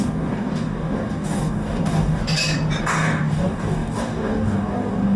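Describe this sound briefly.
Dishes and utensils clinking in a ramen shop, a handful of sharp clinks and clatters over a steady low hum.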